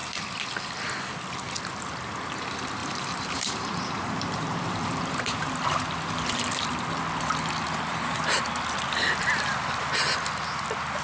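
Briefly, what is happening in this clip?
Water trickling steadily out through a torn corner of a frame pool's vinyl liner onto grass: the pool is leaking. A few short sharp clicks come over it.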